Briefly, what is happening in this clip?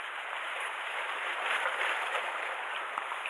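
Sea water washing and gurgling against shoreline rocks, a steady rushing wash that swells and eases.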